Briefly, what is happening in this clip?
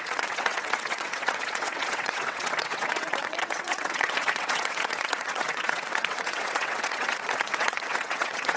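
Audience applauding: many hands clapping in a dense, steady stream that does not let up.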